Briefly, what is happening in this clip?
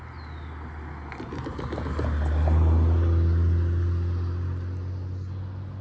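Diesel locomotive of an Amtrak train passing.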